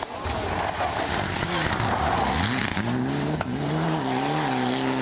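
Mitsubishi Lancer Evolution rally car sliding on gravel with loose stones spraying. Its turbocharged engine then revs hard as it accelerates away, the pitch climbing, dropping briefly at a gear change and climbing again.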